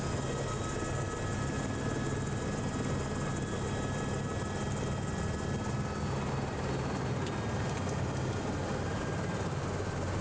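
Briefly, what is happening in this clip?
Eurocopter AS350 helicopter with its Turbomeca Arriel turboshaft engine and rotor running steadily, heard from inside the cabin: a loud low drone under a steady high whine.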